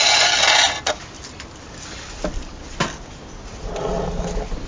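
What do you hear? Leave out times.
Hand-lever benchtop metal shear cutting thin sheet metal: sharp metallic snaps as the blade shears through, and short rasping, scraping stretches as the sheet is fed and slid along the bed, with pauses between cuts.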